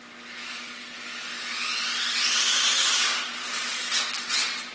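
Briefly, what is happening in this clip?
Xmod RC car with a T2 motor running at high speed.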